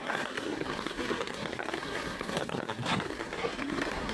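Ice skate blades scraping and crackling over rough, snow-dusted outdoor ice: a dense, irregular crackle of many small clicks.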